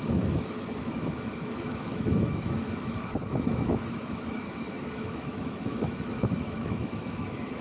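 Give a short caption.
Twin-engine jet airliner's engines running steadily as it rolls along the runway.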